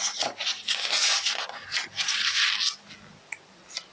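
Paper rustling as a page of a picture book is turned by hand, in several brushes over about three seconds, then a couple of faint ticks.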